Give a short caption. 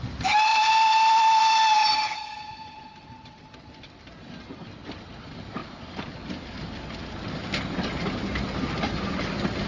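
Narrow-gauge steam locomotive Wee Georgie Wood working along the track with a steady hiss of steam.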